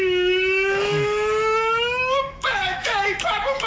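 A rubber balloon squealing as air is let out through its stretched neck: one long tone that dips and then rises in pitch, stopping after about two and a half seconds. An excited, whining voice follows near the end.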